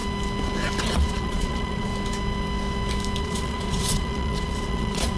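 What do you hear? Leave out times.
Low steady electrical hum of several fixed tones.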